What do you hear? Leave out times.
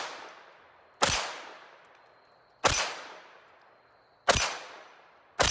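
CZ Scorpion EVO 3 pistol-caliber carbine firing 9mm Sig V-Crown 124-grain hollow points.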